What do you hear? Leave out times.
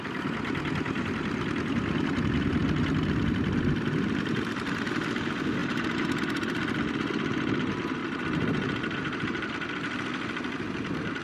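Single-cylinder Kubota ZT155 diesel engines of several two-wheel walking tractors running under load as they pull loaded trailers through the mud.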